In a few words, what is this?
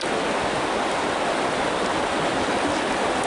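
running water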